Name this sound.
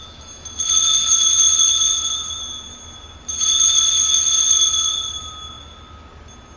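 bell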